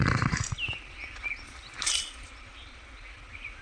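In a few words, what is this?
birds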